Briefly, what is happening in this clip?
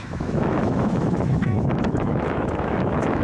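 Wind buffeting a handheld phone's microphone.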